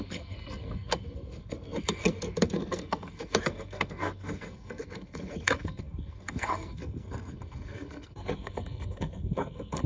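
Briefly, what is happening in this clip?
Irregular clicks, knocks and scrapes of hands working on a truck's interior door panel and handle, over a low rumble of the phone being handled and rubbing against clothing.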